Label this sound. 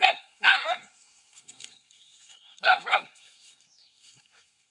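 dog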